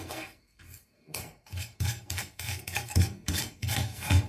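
Large kitchen knife cutting the bones out of a gilthead sea bream fillet: repeated rasping strokes of the blade through the fish, knocking against the wooden cutting board, about three a second from about a second in.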